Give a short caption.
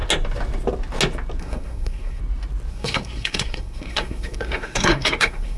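Scattered small metallic clicks and taps as bolts are threaded by hand into the hinges of a Honda Civic trunk lid, over a steady low rumble.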